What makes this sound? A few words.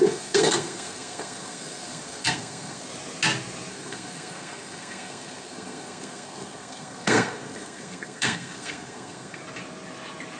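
deep fryer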